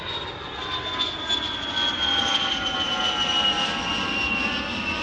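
Jet airliner's engines: a steady rumble under a high whine that slowly falls in pitch as the plane passes.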